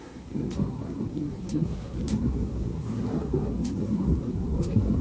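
Distant thunder: a low rolling rumble that sets in about half a second in and grows louder, with a few sharp ticks over it.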